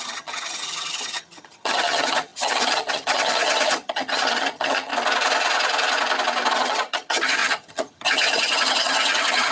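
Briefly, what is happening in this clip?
Hand file scraping across an oak hammer handle in repeated back-and-forth strokes, shaping the wood, with brief pauses between runs of strokes.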